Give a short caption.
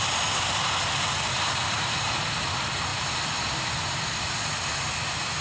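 Boeing 737-800's CFM56-7B jet engines running at taxi power as the airliner taxis past: a steady rush of engine noise with a high whine.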